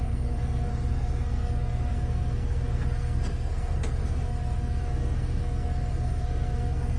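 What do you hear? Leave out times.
City bus running with a steady low hum and a faint constant whine over it, unchanging throughout.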